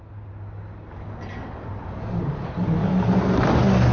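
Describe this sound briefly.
A car driving past close by.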